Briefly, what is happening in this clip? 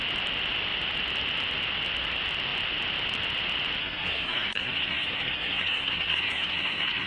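Steady, unbroken rush of fast-flowing water, loud and even throughout.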